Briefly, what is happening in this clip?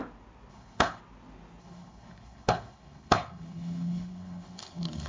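Sharp, irregular clicks and knocks of steel linear bearings being handled and pressed into a mounting block on a wooden table, a few of them loud.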